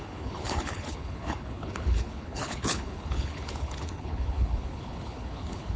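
Low wind rumble on the microphone, with faint rustling and a few soft clicks. The loudest clicks come about a second in and again just under three seconds in, as hands and the camera move among the strawberry plants.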